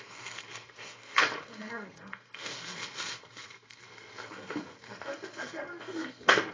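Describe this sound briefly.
Knocks and clatter of hard plastic office-chair parts being handled as casters are pushed into the chair's base.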